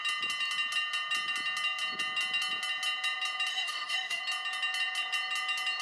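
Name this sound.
crossing bell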